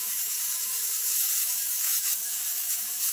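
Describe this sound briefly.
Handheld plasma cutter cutting through a car's rear subframe.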